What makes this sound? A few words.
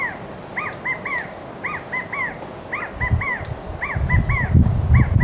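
quail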